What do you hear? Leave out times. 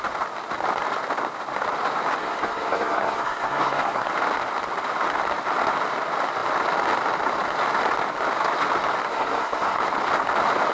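Rain falling on a parked car's roof and windshield, heard from inside the cabin: a steady hiss dotted with the small ticks of drops, swelling a few times.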